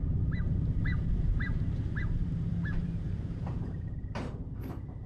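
A bird calling a short squeaky note, repeated about twice a second for the first three seconds, over a low rumble that slowly fades. A few clicks and a brief rustle come near the end.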